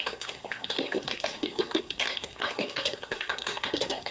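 Small plastic bottle of liquid 3D-printer resin being shaken hard by hand, giving a fast, even run of knocks, to mix the resin before it is poured into the printer's vat.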